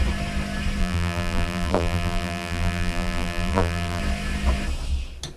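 Privileg Classic 30612 front-loading washing machine in its main wash: the drum motor hums steadily while the wet, soapy laundry tumbles with a few short knocks. About four and a half seconds in, the motor and drum stop, and a single sharp click follows.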